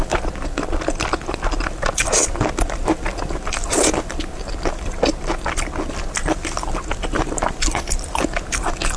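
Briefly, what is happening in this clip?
Close-miked eating of soft, sticky braised pork belly (hong shao rou): biting and chewing with irregular wet mouth clicks, and a few louder bites now and then.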